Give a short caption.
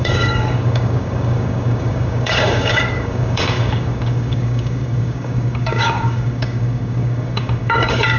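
Metal spoon scooping sautéed onions, celery and apples out of a metal sauté pan into a stainless steel mixing bowl.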